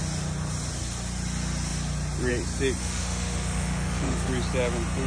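Pressure-washing rig's engine running steadily, a constant low hum with a steady hiss above it.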